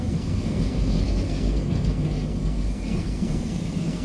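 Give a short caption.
Historic electric tram running along the street, heard from inside its wooden passenger compartment: a steady low rumble of wheels on rails and running gear, with a few sharp clicks and knocks along the way.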